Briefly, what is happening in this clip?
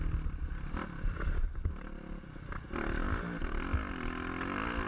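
Dirt bike engine heard from the rider's helmet, its pitch rising and falling as the throttle is opened and eased off.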